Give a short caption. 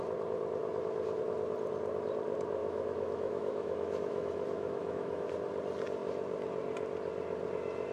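ACA Allertor 125 rotating electromechanical siren, with 10- and 12-port rotors, sounding its two-tone chord as the horn turns. It begins to wind down: the pitch sags slowly and the sound fades steadily.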